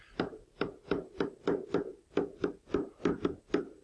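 Stylus tip tapping and clicking on a tablet screen while handwriting numbers and symbols: a quick, faint run of light taps, about four a second.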